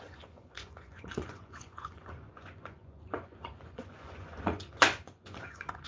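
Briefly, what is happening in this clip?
Close-up chewing and biting of a spicy chicken burger.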